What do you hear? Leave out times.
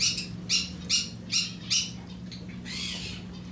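Parrot squawking.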